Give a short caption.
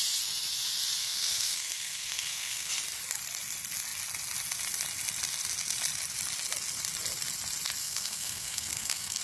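Steak searing in a hot cast iron skillet: steady, crackling sizzle.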